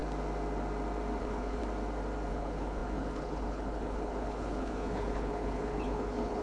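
Steady hiss with a constant low hum and a few faint steady tones, unchanging throughout; no distinct animal or footstep sound stands out.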